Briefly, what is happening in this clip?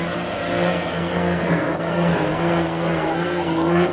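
Super farm class pulling tractor's diesel engine running wide open under load as it drags the weight-transfer sled.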